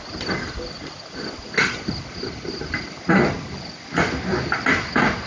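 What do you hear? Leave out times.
Crickets chirring steadily in a high, unbroken band. Gusts of wind buffet the microphone, and scattered sharp clicks and knocks come through.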